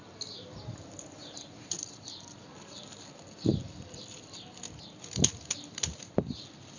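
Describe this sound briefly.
Dull low knocks and a few light clicks from handling, as a wristwatch on a nylon strap is turned over in the hand. Under them, small birds chirp over and over in the background, in short falling high notes.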